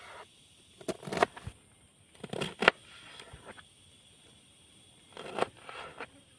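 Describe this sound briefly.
A kitchen knife slicing through a cabbage, the blade knocking on a plastic cutting board in irregular strokes, some in quick pairs.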